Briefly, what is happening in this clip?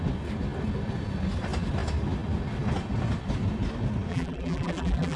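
Indian Railways LHB passenger coaches rolling past close by: a steady heavy rumble with wheels clattering over the rail joints, many short clicks.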